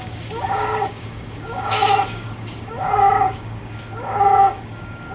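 A bull calling in a regular series of short, fairly high-pitched calls, about one every second and a bit, six in all.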